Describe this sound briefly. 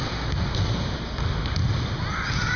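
Basketballs bouncing on a hardwood gym floor, with short high sneaker squeaks and players' voices in the background.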